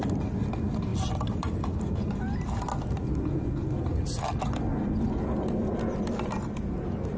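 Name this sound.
cat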